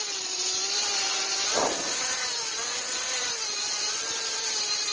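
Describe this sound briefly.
Electric angle grinder running with its abrasive disc pressed against the rusted steel of an old butcher's knife blade, grinding it down. The motor's whine sags in pitch and recovers over and over as the disc bites and lifts.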